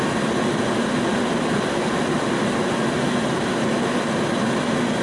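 EcoFlow Delta portable power station's cooling fans running steadily at high speed under a heavy load of about 1400 watts from an electric kettle, a constant whir with a low hum, mixed with the kettle heating water toward the boil.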